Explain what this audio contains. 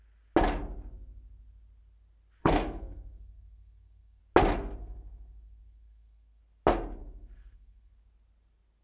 Sound effects > Other
Soft Sheet Metal Impacts
Tapping an old radiator heater made of thin pieces of sheet metal with my fist.
interaction, impact, medium-soft, Metal